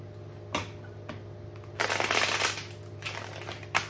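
A deck of tarot cards being shuffled by hand: a few sharp snaps of the cards, then a longer riffling run about two seconds in, a shorter one after it, and a last snap near the end.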